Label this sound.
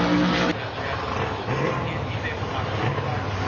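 car engine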